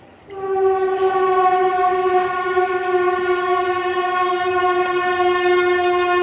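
A single long, steady horn-like tone that starts under half a second in and holds, sagging slightly in pitch toward the end.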